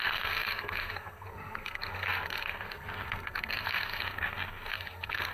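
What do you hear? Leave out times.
Mountain bike rolling over a gravel road: tyres crunching on loose stones, with frequent small clicks and rattles.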